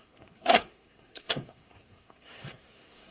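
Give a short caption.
Irregular metallic clicks, knocks and scraping as a press tool is worked on a chainsaw crankcase half to push the crankshaft out.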